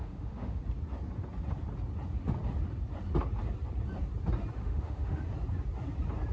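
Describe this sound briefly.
Steam locomotive hissing steam. After a sudden cut, a train's deep rumble with rail clatter and knocks builds steadily louder as it comes closer.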